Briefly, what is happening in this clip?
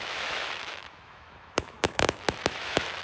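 Consumer fireworks going off. Clusters of sharp bangs come with a hissing rush between them.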